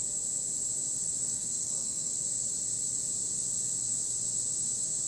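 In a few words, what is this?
insects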